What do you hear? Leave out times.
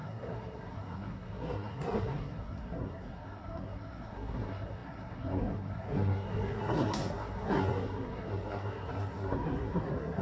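Running noise inside a moving Kintetsu Hinotori limited express carriage: a steady low rumble.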